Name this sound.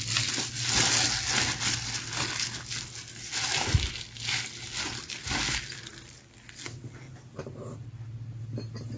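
bubble wrap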